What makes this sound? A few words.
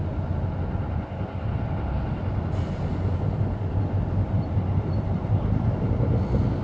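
armoured vehicle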